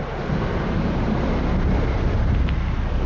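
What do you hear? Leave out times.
Wind buffeting the microphone over surf.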